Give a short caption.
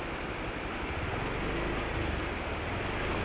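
Motorcycle engine working in low gear as the bike fords a shallow, rocky river, over the rush of the stream.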